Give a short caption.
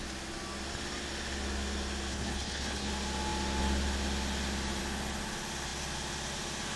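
Toyota 1KD 3.0-litre turbo-diesel running under load on a chassis dyno, faint and muffled.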